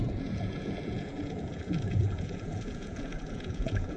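Underwater ambience recorded from a camera submerged over a coral reef: a muffled low water rumble with sparse, sharp clicks scattered through it.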